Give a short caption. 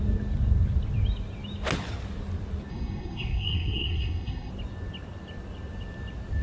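An 8-iron striking a golf ball.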